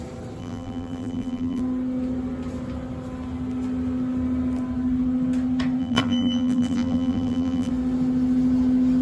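Steady electrical hum inside an Otis hydraulic elevator cab, growing louder toward the end. A single click with a brief high beep comes about six seconds in.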